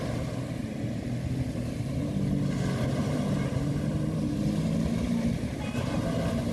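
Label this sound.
boat engine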